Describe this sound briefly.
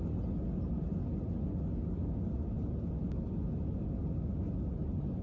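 Airbus A320 cabin noise heard from a window seat over the wing: a loud, steady low rumble of the jet engines and rolling wheels as the airliner moves along the runway.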